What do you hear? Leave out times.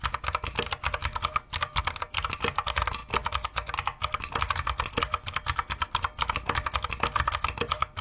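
Fast, continuous typing on the Hiwings HI200 mechanical keyboard's Outemu blue switches, a dense run of clicky keystrokes.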